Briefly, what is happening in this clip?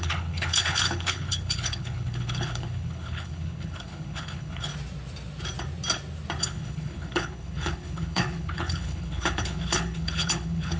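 Small metal nuts and bolts clicking and clinking as they are handled and fitted to a motorized bicycle's rear sprocket and hub mount, with irregular sharp ticks, some in quick clusters, over a low steady hum.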